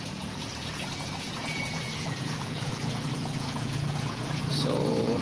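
Return water from an aquaponic grow bed pouring out of its outlet pipe into a fish pond, a steady splashing trickle.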